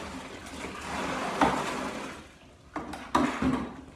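Water poured from a plastic bucket into a plastic tote, the pour tailing off about two seconds in. A few sharp knocks follow as the plastic bucket is set down on the concrete floor, with footsteps.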